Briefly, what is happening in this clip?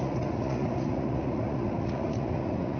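Steady mechanical hum of an air-conditioning or ventilation unit, even in level throughout, with a few faint light clicks.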